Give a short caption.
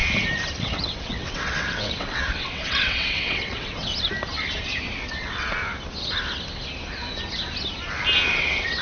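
Wild birds calling and chirping over and over, several calls overlapping.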